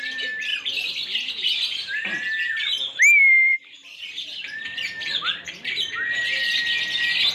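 Caged lovebirds chattering in a dense, continuous high-pitched stream, with repeated short whistled notes over it. A loud whistle rises and holds a little over two and a half seconds in.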